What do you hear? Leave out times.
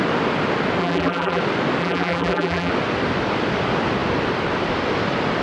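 Sea surf: small waves breaking and washing onto a sandy beach in a continuous, steady rush with gentle swells, and no single crash standing out.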